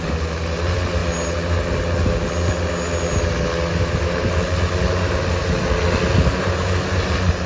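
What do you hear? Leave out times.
Large six-rotor drone's propellers and motors running loud while it hovers carrying a boy, the hum wavering in pitch as the motors work to hold the load.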